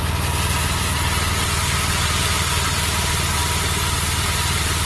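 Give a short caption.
Small gas engine of a homemade band sawmill running steadily and driving the band blade.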